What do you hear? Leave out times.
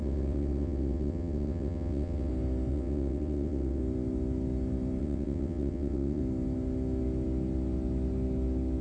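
Boeing 757-200 jet engines heard from inside the passenger cabin: a steady drone of several held tones over a low rumble, holding at one pitch without rising or falling.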